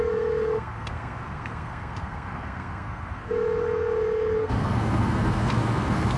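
Telephone ringback tone after a number is dialled: a steady beep sounding twice, the second one longer. About four and a half seconds in it gives way to the steady hum of street traffic.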